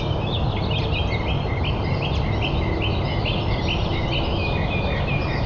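A small songbird chirping: a long run of short, quickly repeated notes, about three a second, over a faint low rumble.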